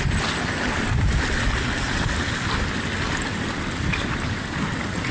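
Footsteps on a grassy path, with grass brushing against legs, over a steady hiss. The thudding steps come irregularly and are loudest about a second in.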